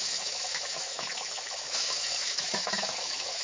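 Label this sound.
frying fish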